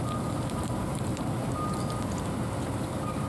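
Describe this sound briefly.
Steady low rumble of vehicle traffic, with faint scattered clicks of a cat crunching dry kibble.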